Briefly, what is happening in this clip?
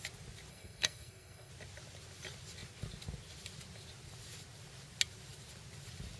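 Scattered light clicks and taps of small hard parts being handled.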